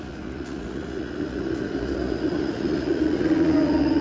Sound effects > Vehicles
A tram passing by in Tampere, Finland. Recorded on an iPhone 16's built-in microphone. This clip is recorded for the COMP.SGN.120 Introduction to Audio and Speech Processing course project work in Tampere University.